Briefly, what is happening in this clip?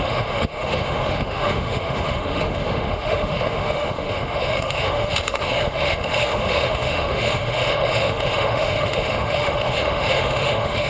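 Steady rush of wind and road noise on a GoPro mounted to a moving road bike's handlebars, with tyre hum on asphalt and a few short knocks from bumps in the road.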